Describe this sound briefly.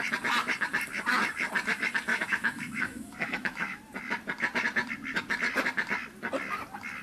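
Indian Runner ducks quacking.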